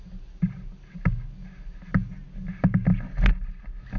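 Low wind rumble and handling noise on a pole-held action camera, with irregular knocks and rustles. The sharpest knock comes about three and a half seconds in.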